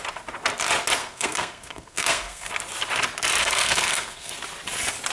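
Sheets of paper rustling and sliding on a desk as they are moved and rearranged by hand, in several irregular brushes. The longest rustle comes about three and a half seconds in.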